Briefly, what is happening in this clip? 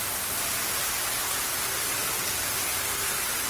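Small rock waterfall spilling steadily into a koi pond: a constant, even rush of falling and splashing water.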